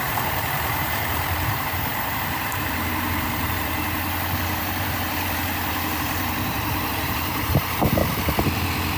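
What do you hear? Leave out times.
The diesel engine of a high-clearance self-propelled crop sprayer idling steadily, with a few short low thumps over it.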